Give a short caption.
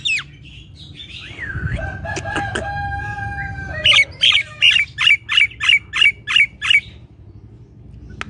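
Common myna calling.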